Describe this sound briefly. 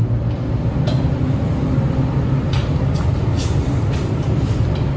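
Steel control panel.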